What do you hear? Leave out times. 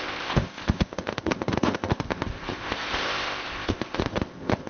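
Fireworks display: aerial shells bursting in rapid volleys of sharp cracks and bangs.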